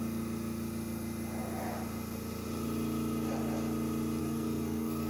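Small airbrush compressor running with a steady hum, and the hiss of air from a Paasche single-action airbrush spraying thinned acrylic paint; the level rises a little about two and a half seconds in.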